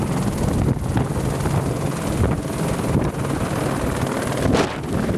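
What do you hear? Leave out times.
Helicopter hovering low overhead with a load on a long line: steady rotor and engine noise with a thin high whine, and the rotor downdraft buffeting the microphone in gusts.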